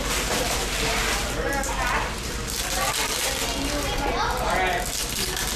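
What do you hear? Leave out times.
Foil trading-card pack wrappers crinkling and cards being handled and flicked through by hand: an irregular string of short crackles and rustles.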